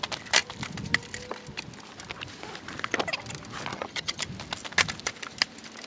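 Irregular light clicks, scuffs and rustles from replacement vinyl awning fabric being hand-fed and pulled along the RV awning's track.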